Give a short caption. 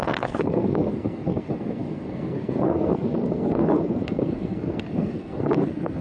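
Steady low hum of a running vehicle engine, heard from a storm chasers' car.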